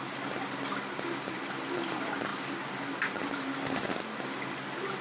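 Steady trickle and low hum of an aquarium's filter and aeration, with a light click about three seconds in.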